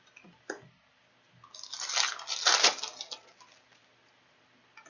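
A foil trading-card pack torn open, its wrapper crinkling for about two seconds, after a faint click.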